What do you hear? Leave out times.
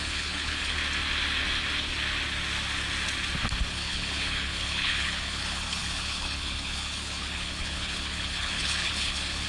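Polaris 850 XP ATV's parallel-twin engine running steadily while riding.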